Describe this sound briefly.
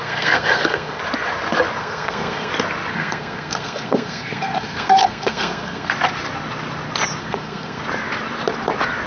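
Scattered light knocks and taps, a dozen or so spread irregularly.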